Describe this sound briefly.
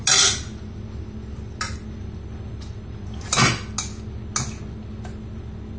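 A steel serving ladle clinking against a stainless steel plate as sambar is served onto rice.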